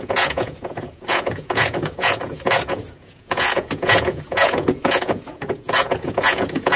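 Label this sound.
ratchet wrench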